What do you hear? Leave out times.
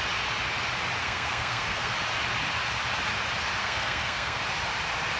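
Steady drone of an Airbus A320's jet engines at taxi power, mixed with steady road traffic passing close by, with no rise in power.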